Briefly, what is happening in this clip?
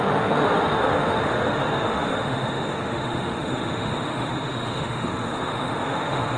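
Jet engine noise from a landing Boeing 777-300ER's GE90 engines.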